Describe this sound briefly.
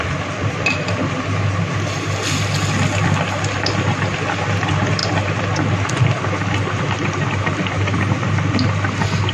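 Besan-battered bread pakora deep-frying in hot oil on a low flame.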